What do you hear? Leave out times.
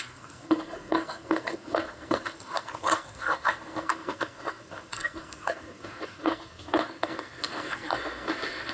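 Close-miked eating sounds: a person chewing and biting food with many sharp, crunchy crackles.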